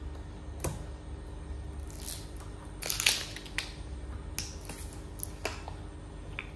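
Handling noise from a plastic water bottle and small plastic containers on a stone tabletop: scattered clicks, crackles and light knocks, with a dense burst of crackling about two and a half seconds in.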